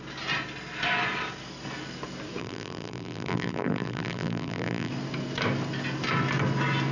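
Scattered sharp metal knocks and clanks from work in a repair yard, with faint voices about half a second in and a steady low machine hum that sets in around the middle.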